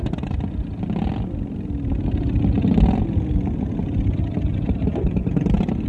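Small 80cc motorcycle engine recorded close up from the fender, revving up and down several times. It is doctored in the mix to stand in for a Harley-Davidson.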